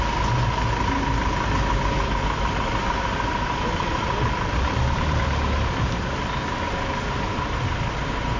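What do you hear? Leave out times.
City street traffic, with a large vehicle's engine running nearby as a steady low rumble, along with a thin steady high tone.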